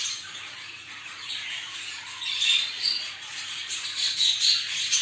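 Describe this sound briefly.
Many budgerigars in breeding cages chattering and squawking together: a dense, unbroken twitter with frequent sharp chirps standing out, the lively colony chatter that breeders play to bring budgies into breeding condition. A faint steady low hum runs underneath.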